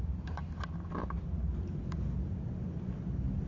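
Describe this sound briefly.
Scattered footsteps and handling knocks over a steady low rumble.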